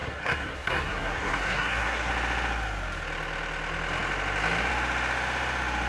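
Tractor engine sound running steadily, stepping up in level about a second in as the tractor pulls away; a dubbed-in engine effect for the toy tractor.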